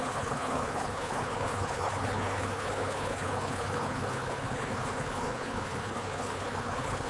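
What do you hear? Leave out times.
Swarm of honey bees buzzing steadily as they fly about and crawl into a gap in the wall under a window, a swarm moving into the wall cavity.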